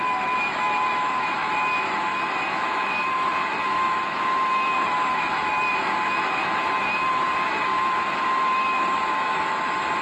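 Early Whittle gas turbine jet engine running on a test bed: a steady whine over a rushing roar, its pitch beginning to climb near the end as the engine speeds up.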